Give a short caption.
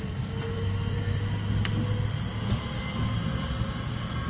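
Southeastern Class 465 electric multiple unit pulling away and gathering speed: thin motor tones rise slowly in pitch over a steady low rumble of the running train, heard from inside the carriage.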